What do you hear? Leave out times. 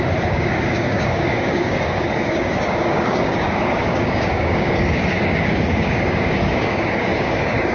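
A level-crossing warning alarm sounds its alternating two-tone signal.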